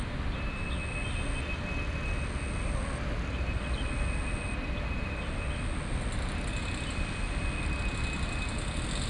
The square outside the station area, The town's environmental sounds, Train traveling through, Binaural recordings, Zoom H4n+ Soundman OKM II